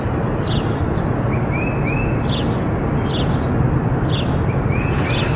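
Small birds chirping: short high chirps and little whistles, about one a second, over a steady low background rumble.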